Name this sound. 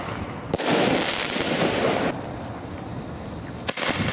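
firecracker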